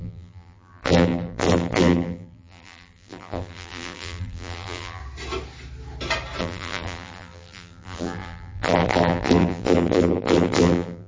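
Ceramic wall tiles being tapped firmly into fresh tile adhesive to bed them: three sharp knocks about half a second in, quieter scraping and handling in the middle, then a quick run of about eight knocks near the end.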